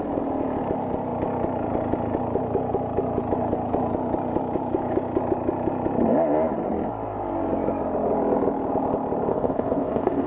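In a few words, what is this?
dirt bike engine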